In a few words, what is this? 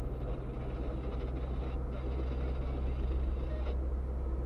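car interior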